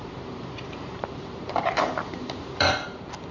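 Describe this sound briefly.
Ceramic bowls, cups and utensils clinking and knocking as people eat at a table: scattered light clicks.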